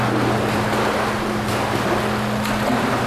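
Water splashing from a swimmer's freestyle arm strokes in an indoor pool, with a steady low hum underneath.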